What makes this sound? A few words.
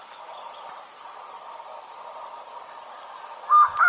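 rooster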